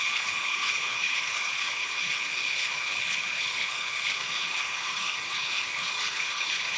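InStyler rotating hair iron's small electric motor running with a steady whine, turning its barrel while the iron is clamped on a lock of hair to set a curl.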